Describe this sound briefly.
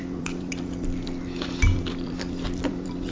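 Close-up chewing and biting of food, with many short wet clicks and a few dull low thumps, over a steady low hum.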